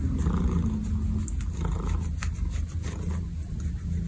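Tabby cat purring steadily as it is scratched and stroked: a low, even, pulsing rumble of a contented cat.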